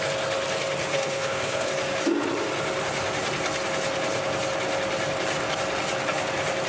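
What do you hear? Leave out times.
Pistachio slicing machine running steadily: a dense, continuous mechanical clatter with a steady hum over it and an occasional light knock.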